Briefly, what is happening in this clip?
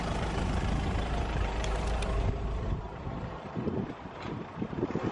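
A car's engine running at low revs as the car creeps slowly forward at walking pace, with a couple of sharp clicks part-way through.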